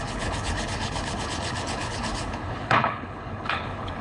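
Small brush scrubbing a chip on a circuit board with washing petrol: a rapid, even, scratchy back-and-forth for about two and a half seconds. It stops, and a sharp knock follows just before three seconds in, with a lighter tap a little after.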